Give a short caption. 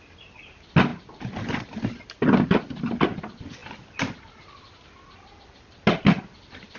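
Handling noise from unpacking a styrofoam box: a quick run of scraping, tearing strokes as the packing tape is cut and pulled off.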